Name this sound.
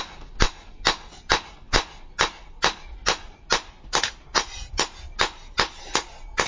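hammer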